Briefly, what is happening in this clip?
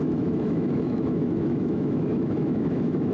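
Steady, low drone inside the cabin of a Boeing 737-700 taxiing on the ground, from its twin CFM56 engines and the airframe.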